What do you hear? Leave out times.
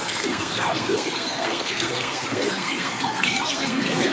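Rain falling onto a flooded street, a steady hiss of drops striking the standing water.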